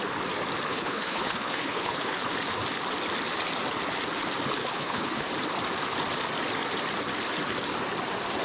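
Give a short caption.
Fast, shallow stream water rushing and splashing right against the microphone, a loud steady hiss of churning water.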